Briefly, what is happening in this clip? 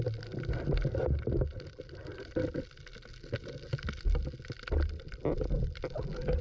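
Muffled water sloshing and gurgling as a spearfisher moves in shallow water, heard underwater through the camera's housing, with irregular knocks and thumps.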